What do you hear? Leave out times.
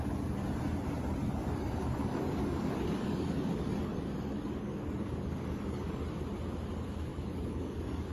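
Ryko SoftGloss Maxx automatic car wash running: spinning cloth brushes scrubbing a pickup truck amid water spray, over a steady machine hum.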